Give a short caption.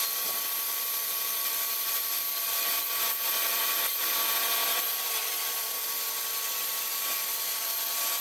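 Large band saw cutting lengthwise through a log, a steady whine over the hiss of the blade in the wood.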